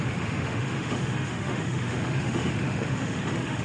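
Steady rumble inside a moving truck's cab at highway speed: engine and road noise, deep and continuous.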